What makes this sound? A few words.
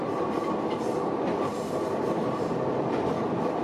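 train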